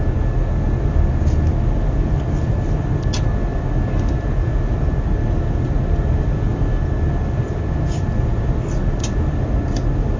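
Steady drone of running machinery with a thin, unchanging whine above it, and a few light clicks and taps scattered through it.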